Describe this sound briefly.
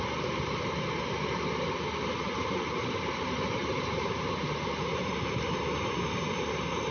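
Diesel engine of a JCB 205 tracked excavator running steadily under load as the machine drives down off a low-bed trailer.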